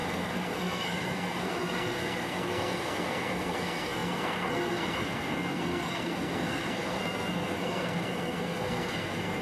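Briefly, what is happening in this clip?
Loaded container wagons of an intermodal freight train rolling past at speed: a loud, steady rumble of steel wheels on rail, with steady humming and ringing tones running through it.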